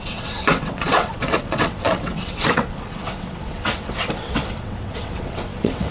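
Tools and parts being handled at a workbench: irregular light knocks, clicks and rustles, with the sharpest knocks about half a second in.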